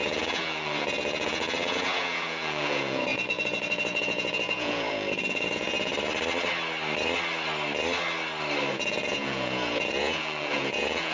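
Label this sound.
motorcycle exhaust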